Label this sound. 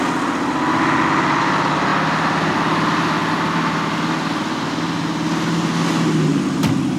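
bus engine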